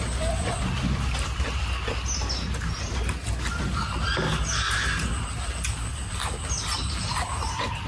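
Birds chirping now and then over a quiet outdoor background, with small clicks and crunches of people eating raw vegetables; one louder crunch or click about four and a half seconds in.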